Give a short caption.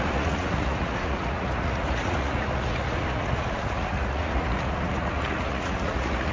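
A small general cargo ship under way: a steady low rumble with a hiss of water and wind over it.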